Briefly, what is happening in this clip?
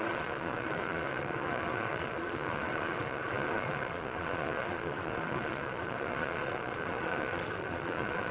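Small metal-turning lathe running steadily, its chuck spinning, a continuous even machine whir with no pauses.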